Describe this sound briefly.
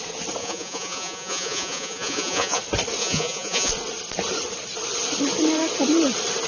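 Small electric motors of radio-controlled 4x4 crawler trucks buzzing as they drive over dirt.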